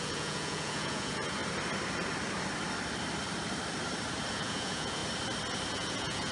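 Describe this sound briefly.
Jenbacher J612 V12 natural-gas-fired CHP engine running at about 60% load.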